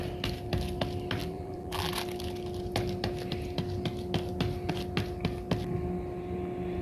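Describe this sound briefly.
Irregular light taps and soft clicks of hands patting and working maize (corn-flour) dough for makki di roti, over a steady low hum.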